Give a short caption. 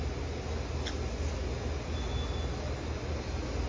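Steady low background rumble, like ventilation or room noise in a restaurant, with a few faint clicks scattered through it.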